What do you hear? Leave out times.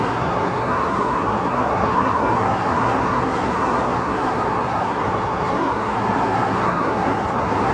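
Steady din of road traffic mixed with the diesel machinery of an earthworks site, excavators working beside a dump truck, with no single sound standing out.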